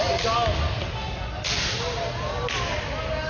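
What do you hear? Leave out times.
Volleyballs being struck and bouncing on a hardwood gym floor.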